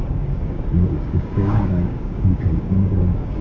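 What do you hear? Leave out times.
A car driving on a wet road, heard from inside the cabin: a steady low rumble of engine and tyres, with several brief hissing swells spread irregularly through it.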